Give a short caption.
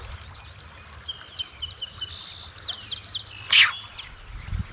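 Several birds calling, in short repeated high notes and quick runs of chirps, over the wash of a shallow creek, with a low rumble underneath.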